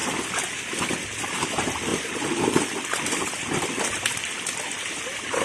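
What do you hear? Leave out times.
Many fish thrashing and splashing in the shallow water of a drawn-in seine net, with hands sloshing among them: a steady run of irregular splashes.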